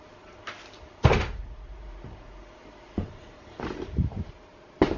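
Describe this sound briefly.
A long aluminium-extrusion CNC linear axis being handled and turned over onto its side, knocking and thumping against the table in a series of irregular impacts.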